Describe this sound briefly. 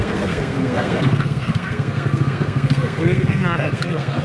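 Busy street sound: people's voices talking over a running motor vehicle engine.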